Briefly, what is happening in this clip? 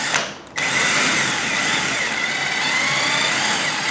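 Cordless drill-driver running at a batten fixing point in a plasterboard ceiling, driving a screw into a drywall plug.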